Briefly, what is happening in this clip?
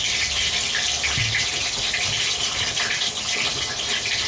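Hot cooking oil sizzling steadily in a pot, with many small crackles and pops, as scallion, ginger and garlic fry in it.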